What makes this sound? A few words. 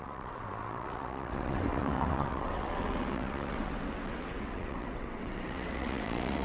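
car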